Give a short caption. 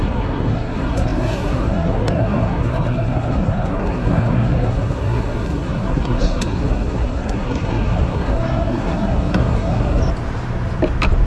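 A steady engine drone, as of a road vehicle running nearby, with a few light clicks from a hand screwdriver driving screws into a plastic bracket.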